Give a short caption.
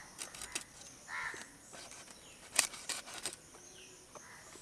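A crow cawing, faint: one call.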